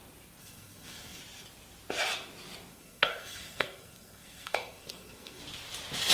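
Metal putty knife scraping and clicking against a mixing board loaded with Bondo body filler: a few short sharp scrapes about a second apart, with a louder rustle near the end.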